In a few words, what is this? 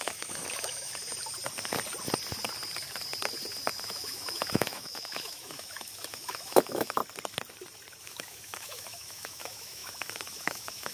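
water splashing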